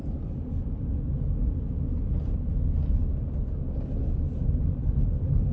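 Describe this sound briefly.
Steady low rumble of a car driving along a street, heard from inside the cabin: road and engine noise with no clear pitch.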